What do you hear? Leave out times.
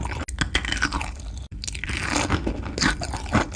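Kohakutou crystal candy being bitten and chewed close to the microphone: a run of crisp crunches and crackles with wet chewing, pausing briefly now and then.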